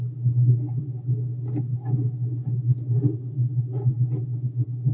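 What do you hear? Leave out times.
Scattered computer mouse clicks over a steady low hum on an open call microphone, while a screen share of a PowerPoint presentation is being started.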